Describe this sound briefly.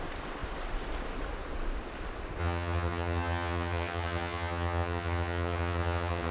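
Sea ambience: a steady wash of small waves and moving water, with a low rumble underneath.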